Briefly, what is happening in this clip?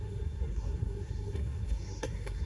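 Outdoor ambience: many short, high bird chirps over a low steady rumble.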